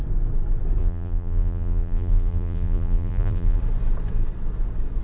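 Ford Focus ST driving on a gravel road, heard from inside the cabin: a steady low rumble of engine and tyres, with a few faint ticks.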